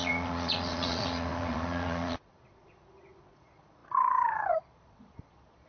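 Birds chirping over a steady low hum, which cuts off abruptly about two seconds in. After a quiet stretch, one short animal call falls in pitch about four seconds in.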